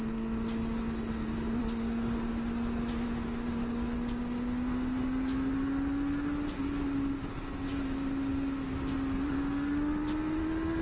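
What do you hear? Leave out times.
Suzuki GSX-R600 K4's inline-four engine pulling hard under acceleration.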